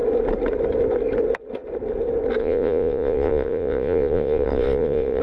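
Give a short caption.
Steady muffled rush of wind and road noise on a bicycle-mounted camera's microphone while riding along a paved path.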